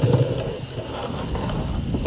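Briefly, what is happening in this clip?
A high, steady chorus of insects chirring without a break. Scattered knocks and low thumps come from a fish and landing net being handled on a wooden boat's deck.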